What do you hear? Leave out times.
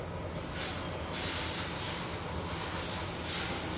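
Automatic kitchen towel paper converting line running: a steady mechanical din with a few constant tones.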